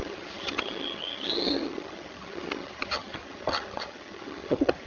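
Pen scratching on paper as the summit register is signed. A short rising bird chirp comes about a second in, and a few sharp clicks and knocks from handling follow near the end.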